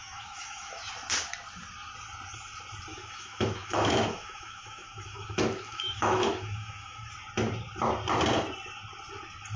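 A sharp click about one and a half seconds in, then three separate clusters of short knocks and scuffing sounds spaced about two seconds apart.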